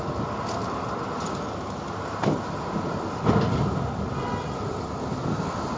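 Diesel engine of a large coach bus running as it drives slowly off a ferry, over a steady background of traffic noise. Two sharp knocks come a little over a second apart near the middle.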